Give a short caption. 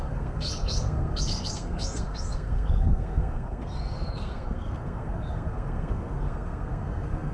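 Small birds chirping in the trees: several runs of quick, high, repeated notes, with fainter single calls between them, over a steady low background rumble.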